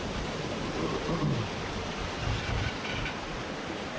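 Steady rushing of a river flowing close by.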